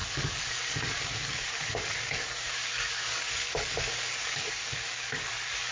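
Garlic, onions and tomatoes sautéing in hot canola oil with a steady sizzle, while they are stirred in the pan, the utensil knocking and scraping against it irregularly, about once or twice a second.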